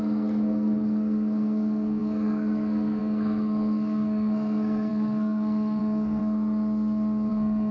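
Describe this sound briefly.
Amplified electric guitar feedback drone: several steady held tones stacked over a strong low tone, slowly swelling a little louder.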